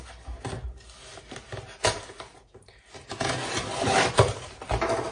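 Knife slitting the packing tape on a cardboard parcel: scattered clicks and handling knocks at first, then a denser run of scraping and rasping about three seconds in, loudest just past four seconds.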